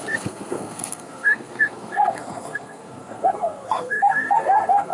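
A dog whining and whimpering close by: a series of short, high, wavering cries that come thicker and faster near the end.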